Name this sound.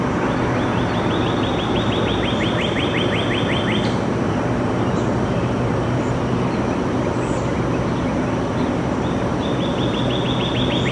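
bird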